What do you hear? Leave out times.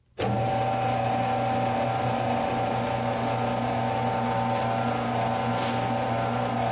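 Metal lathe running steadily with a motor hum while a tailstock die holder cuts an M6 thread on a steel stud.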